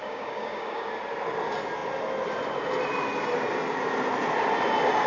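DÜWAG low-floor tram approaching on its track, its running noise growing steadily louder as it nears, with a faint steady whine.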